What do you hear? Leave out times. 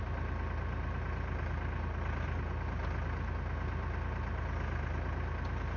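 Kioti tractor's diesel engine running steadily at a constant speed while it powers the hydraulic log loader.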